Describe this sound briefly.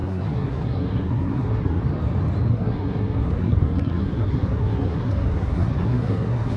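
Downtown street ambience: a steady low hum of city traffic.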